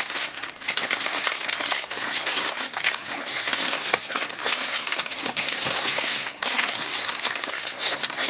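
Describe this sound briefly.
Plastic courier mailing bag crinkling and rustling as it is handled and torn open by hand.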